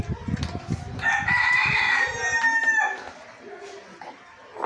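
A rooster crows once, a single long call of about two seconds. Before it comes a rapid low crunching from two cats chewing dry kibble out of a glass bowl, and near the end there is a short sharp noise.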